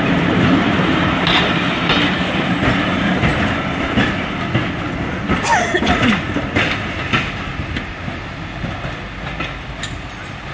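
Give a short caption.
Coaches of a diesel-hauled passenger train rolling past at low speed, wheels clacking over rail joints, with a low steady drone underneath. The sound fades as the last coach draws away.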